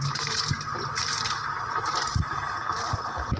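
Soft boiled chana dal and its cooking water being tipped out of a pressure cooker into a pot of broth: repeated wet splashes and plops, with a couple of dull knocks.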